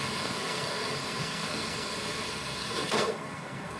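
Wall-mounted chemical dispenser filling a spray bottle from the bottom with diluted cleaner: a steady, faint hiss of running liquid. A little after three seconds in, a sharp click and the flow stops.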